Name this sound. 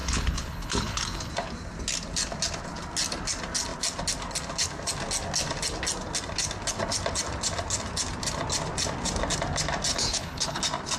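ratchet wrench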